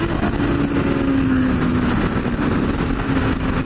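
Honda CB600F Hornet's inline-four engine running at highway speed: a steady hum that drops a little in pitch about two seconds in as the bike eases off. Heavy wind noise on the microphone.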